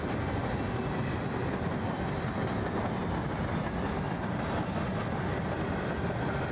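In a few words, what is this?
freight train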